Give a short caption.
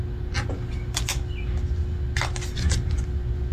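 Tarot cards being handled and flipped: about half a dozen faint, sharp clicks and taps of card stock, over a steady low hum.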